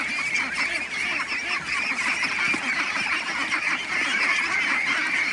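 A large flock of young ducks calling all at once, a dense, unbroken chatter of overlapping calls, as a sack of feed is carried in to them at feeding time.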